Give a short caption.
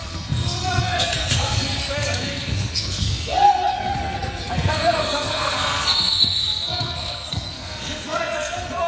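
Basketball bouncing on a hardwood court, with players' voices calling out, echoing in a large hall.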